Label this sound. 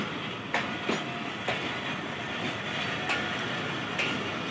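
train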